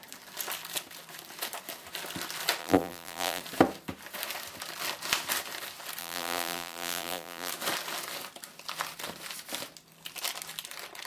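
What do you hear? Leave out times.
Plastic packaging crinkling as hands tear open a poly mailer bag and handle the clear plastic bag inside.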